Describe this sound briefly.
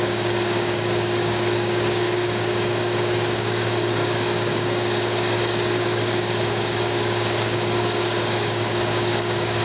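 Heavy diesel engines of a log loader and a logging truck at work.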